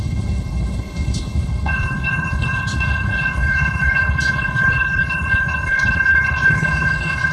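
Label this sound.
train horn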